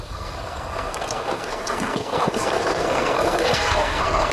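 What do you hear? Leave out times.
Stunt scooter wheels rolling on concrete.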